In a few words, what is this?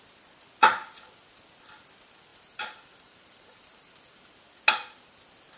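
click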